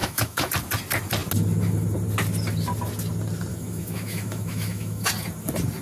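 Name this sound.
mortar and pestle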